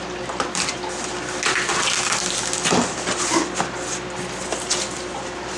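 Cardboard shipping box being opened by hand: packing tape torn away, flaps pulled open and paper packing rustled. It comes as a run of scratchy tearing and crinkling noises, loudest around the middle.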